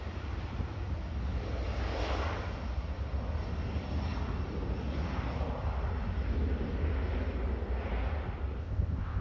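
Boeing 737 twin jet engines at takeoff thrust: a loud, continuous roar with a deep rumble as the airliner rolls down the runway and lifts off.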